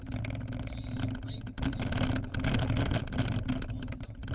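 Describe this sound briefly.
A car driving on a town street, heard from inside the cabin.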